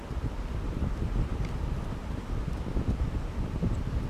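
Steady low rumbling background noise, with most of its energy in the deep bass, like wind or rumble on the microphone.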